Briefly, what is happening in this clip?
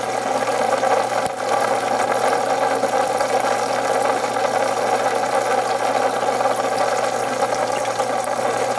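Aquarium filter or pump equipment running: a steady mechanical hum with water noise, unchanging throughout.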